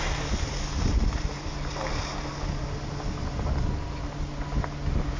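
Wind buffeting the microphone of a camera riding an open chairlift, rumbling unevenly with a stronger gust about a second in, over a steady low hum.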